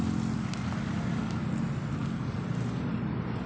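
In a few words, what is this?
engine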